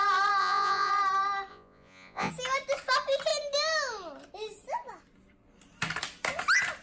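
Children shouting a long, held cheer together, followed by excited children's voices and exclamations.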